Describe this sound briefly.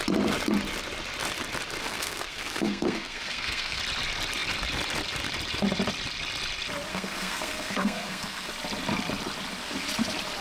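Ginger-garlic paste cubes sizzling in hot oil in a large metal cooking pot.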